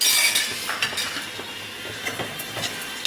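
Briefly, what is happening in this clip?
Slotted steel spatula scraping and clinking against a metal kadai while stirring a little oil.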